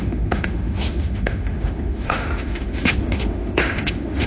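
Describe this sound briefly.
Pickleball paddles hitting a plastic ball in a rally: five sharp pops, each with a brief ring.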